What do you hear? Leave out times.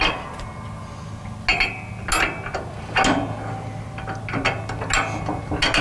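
Steel pins and clips clinking and clicking as a hydraulic cylinder is pinned into its mounting brackets.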